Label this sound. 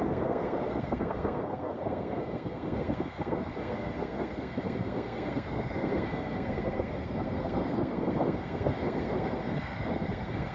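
tractor rotavator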